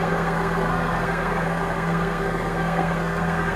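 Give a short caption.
Steady hiss with a constant low hum: the background noise of a VHS-copied camcorder recording, with no distinct sound events.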